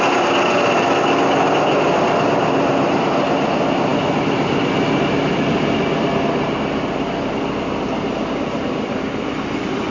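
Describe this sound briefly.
XPT diesel power car running beside the platform with a steady engine hum and a high whine.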